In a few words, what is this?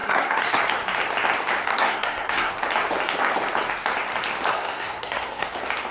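applause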